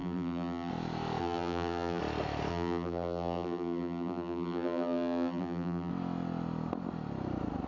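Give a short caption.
Yamaha WR250X supermoto's single-cylinder engine running under way, its revs rising and falling as it is ridden.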